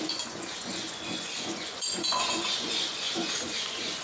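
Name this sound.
simmering gravy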